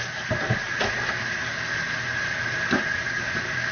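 Kitchen tap running steadily into a stainless steel sink as dishes are rinsed under it, with a few light knocks of dishes: two about half a second in, one at about a second and one near three seconds.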